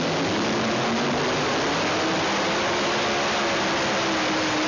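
Multi-engine modified pulling tractor at full throttle, dragging the weight-transfer sled off the line. The engine note is very loud and steady, and its pitch rises slowly over the first few seconds, then holds.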